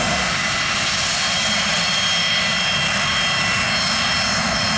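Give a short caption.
Pilatus PC-24's twin Williams FJ44-4A turbofans running on the ground: a steady jet whine with several high tones over a broad rush of engine noise.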